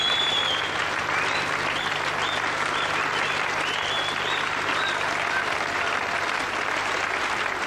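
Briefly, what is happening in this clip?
Theatre audience applauding.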